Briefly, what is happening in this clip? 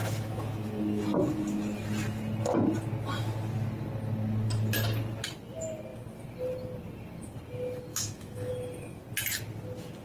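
Metal lug nuts clicking as they are threaded onto a car wheel by hand.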